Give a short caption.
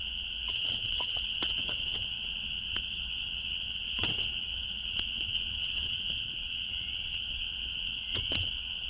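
Dense chorus of spring peepers, a loud unbroken high peeping. A campfire crackles and pops now and then through it.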